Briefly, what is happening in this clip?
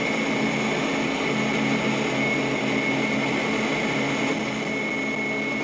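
A loud, steady mechanical drone with a constant high-pitched whine, with no let-up or change in pitch, as from an engine or motor running without pause.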